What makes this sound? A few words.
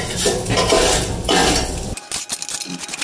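spatula scraping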